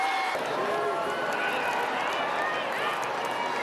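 Many voices talking and calling out at once, none clear: the chatter of a crowd of football players gathered together. About half a second in, the sound cuts to a closer, fuller mix of voices.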